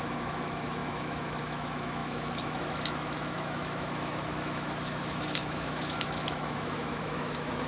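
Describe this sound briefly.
Loose-fill insulation blower running, with a steady hum of air and insulation rushing through the hose and scattered light ticks as pieces strike.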